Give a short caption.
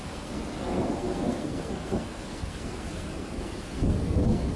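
Steady rain falling.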